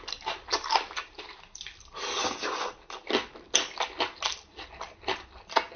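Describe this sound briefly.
Close-miked eating of Chapagetti black bean noodles: wet slurping and chewing, a rapid irregular run of smacks and clicks with short pauses between mouthfuls.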